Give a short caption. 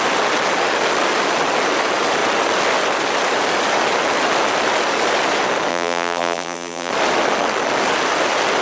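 Steady rush of airflow and the whir of an electric RC plane's motors and propellers, heard from a camera mounted on the airframe in flight.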